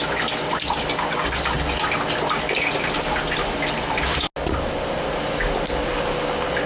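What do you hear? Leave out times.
Water dripping in scattered small drops, with light wet clicks from a freshly rinsed striped jack being handled on a wooden cutting board.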